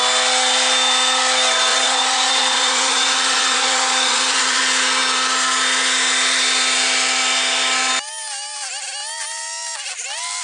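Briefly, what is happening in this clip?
A string trimmer at work cutting grass along concrete edges.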